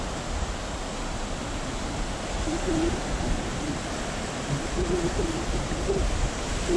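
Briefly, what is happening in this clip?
Ocean surf washing over a rocky shoreline.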